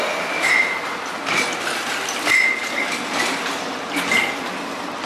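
Tram passing at close range: wheels rolling and clattering on the track, with short high squeals from the wheels on the rails, about one a second.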